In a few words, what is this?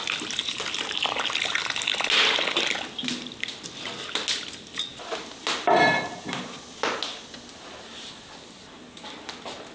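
pouring water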